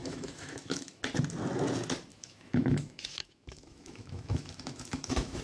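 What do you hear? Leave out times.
A folding knife slitting plastic packing tape along the seams of a cardboard box, with irregular scraping, tape crackling and cardboard rustling, and a few sharp clicks.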